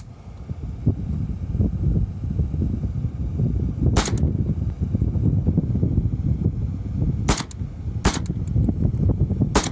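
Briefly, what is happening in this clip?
AK-pattern rifle fired in single shots, about six, spaced irregularly with the first two close together.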